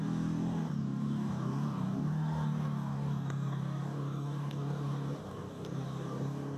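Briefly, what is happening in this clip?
Quad bike (ATV) engine running under throttle.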